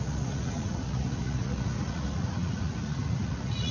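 Steady low outdoor rumble, with a brief high-pitched call near the end.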